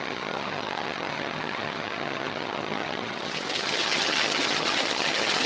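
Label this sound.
flowing water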